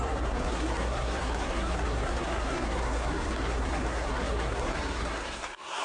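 River water rushing over a shallow riffle, with a steady low rumble under it. The sound drops out briefly about five and a half seconds in, then the running water returns without the rumble.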